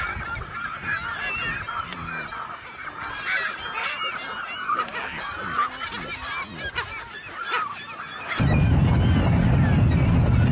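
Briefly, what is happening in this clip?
Nesting colony of pelicans and gulls: many short calls overlapping in a continuous din.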